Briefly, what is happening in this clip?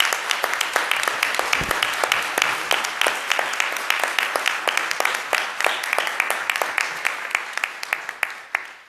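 Audience applauding, a dense run of clapping with a few sharp claps close to the microphone standing out.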